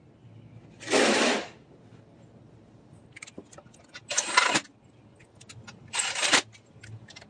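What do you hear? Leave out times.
Metal lug nuts clicking as they are threaded onto a car wheel by hand.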